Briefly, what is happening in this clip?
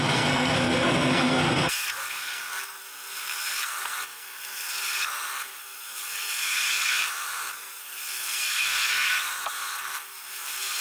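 Atlas metal lathe running while a carbide insert faces off a cast-iron workpiece, giving a steady cutting noise.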